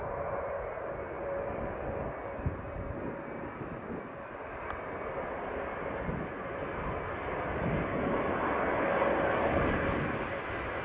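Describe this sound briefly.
Antonov An-124's four D-18T turbofan engines, a steady jet noise growing louder as the aircraft nears.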